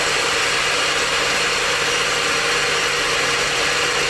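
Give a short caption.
CNC wood turning lathe machining a spinning stair-handrail blank: the motor-driven tool head runs along the wood in a steady, loud mechanical whir with a hiss of cutting.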